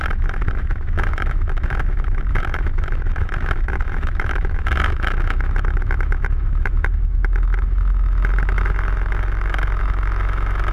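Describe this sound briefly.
Light aircraft's piston engine and propeller running steadily, heard from inside the cockpit as the plane rolls along the runway, with a deep drone and a crackly rush of air over the airframe.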